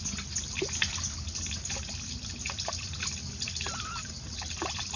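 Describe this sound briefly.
Steady trickling and gushing of running water.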